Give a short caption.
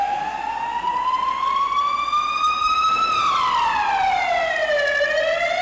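Police vehicle siren sounding a slow wail.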